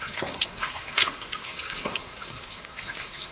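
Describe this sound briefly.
Water dripping and splashing as plucked quail are lifted out of a basin of rinse water and squeezed out by hand over a plastic colander, with irregular drips and small splashes.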